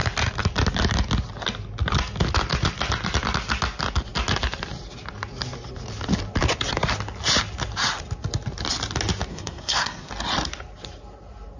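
A chocolate bar's wrapper being torn open and unfolded, with dense crinkling and crackling of foil and paper. The crackling thins out in the second half and stops near the end.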